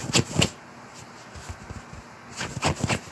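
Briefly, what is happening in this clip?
A small dog scrabbling and bouncing about on a bed: a run of soft knocks and rustling from paws on the bedding.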